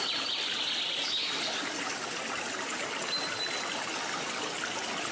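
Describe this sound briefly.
Steady sound of a running stream, an even rushing trickle of water.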